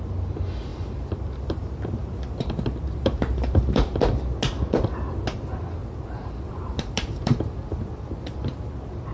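Hands patting and pressing marinated meat slices onto a trompo (vertical spit stack): a scattering of short sharp slaps and clicks, busiest from about three to five seconds in and again around seven seconds in.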